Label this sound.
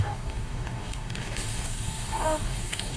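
room ambience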